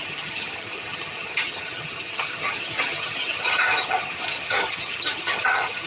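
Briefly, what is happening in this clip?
Pakora batter hitting hot oil in a kadhai and deep-frying: the oil sizzles up as the batter goes in.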